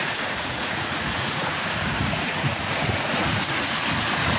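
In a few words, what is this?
ocean waves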